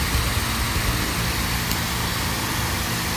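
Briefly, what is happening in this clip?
A steady low mechanical hum with an even hiss over it, with a few faint ticks scattered through.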